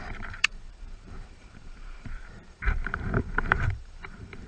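A fallen rider moving in the snow: crunching snow and jacket fabric rubbing and knocking against the body-mounted camera, with a sharp click under half a second in. The loudest stretch comes about two and a half seconds in and lasts about a second, as the gloved hands push into the snow.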